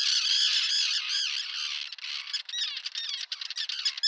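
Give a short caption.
Common tern colony calling.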